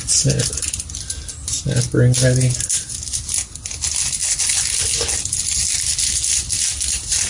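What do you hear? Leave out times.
Clear plastic parts bag crinkling and rustling as hands rummage through it for small brake rebuild-kit parts.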